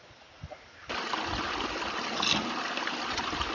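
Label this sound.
stream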